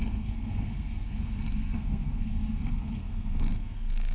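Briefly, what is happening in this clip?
Side-by-side UTV's engine running steadily as the machine drives a rough dirt trail, with many short clicks and rattles throughout.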